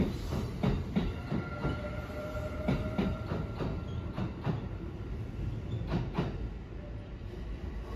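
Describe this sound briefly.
A rapid express electric train passing slowly through the station on a sharp curve.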